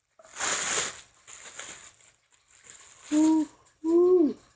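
Clear plastic bag crinkling and rustling in a few bursts as a scooter is pulled out of it. Near the end come two short, loud hooting tones, the loudest sounds; the second falls in pitch as it ends.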